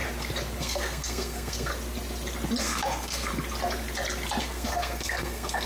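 Saint Bernard puppy lapping water from a stainless steel bowl: irregular wet slurps and splashes of the tongue in the water.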